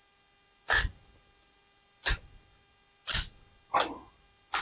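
Cured resin 3D-print supports being snapped off a printed part by hand: a series of short, sharp cracks about a second apart, one followed by a brief rustle.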